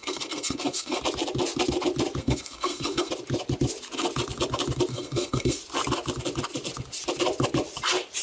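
Ballpoint pen scratching on squared paper as capital letters are written: a quick run of short, uneven pen strokes, with one louder stroke near the end.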